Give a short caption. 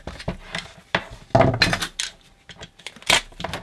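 Hand tools and a thin steel case being handled on a workbench.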